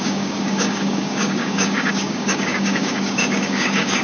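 Nib of a Staedtler Initium Metallum fountain pen scratching faintly across paper in quick, irregular cursive strokes. The pen is filled with an ink the writer finds too dry for it, so it skips now and then.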